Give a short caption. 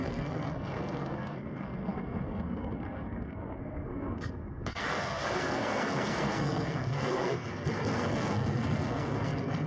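Rocket motors of missiles in flight after launch: a loud, continuous rushing noise that sweeps in pitch as the missiles climb away.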